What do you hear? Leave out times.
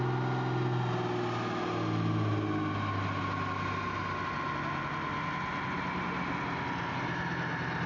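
Dodge Cummins turbo-diesel pickup running steadily on a chassis dyno, its engine speed drifting gently rather than being pulled hard. A whine slides slowly down and up in pitch over it.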